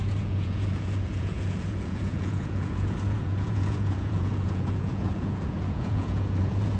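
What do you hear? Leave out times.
Two rice combine harvesters running steadily as they cut rice, their diesel engines a deep, even hum with the rattle of the threshing machinery over it. The sound grows a little louder as they come closer.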